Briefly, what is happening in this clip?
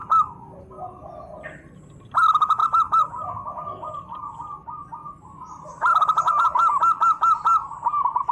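Zebra dove (perkutut) singing.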